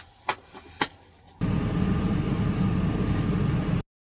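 Three sharp knocks about a third to half a second apart, then a loud, steady low rumble that cuts off abruptly near the end.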